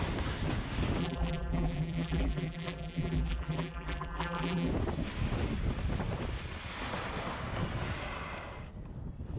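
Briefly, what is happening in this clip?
Wind buffeting the camera's microphone while walking across snowy ice.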